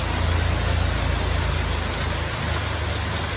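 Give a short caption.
Heavy rain falling steadily on corrugated metal roofs and the street.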